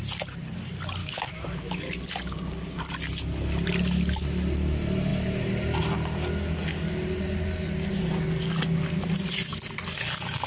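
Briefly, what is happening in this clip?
Wet, gritty gravel-sand blocks being crushed and crumbled by hand in a tub of water: sloshing and splashing water with many small sharp gritty crunches.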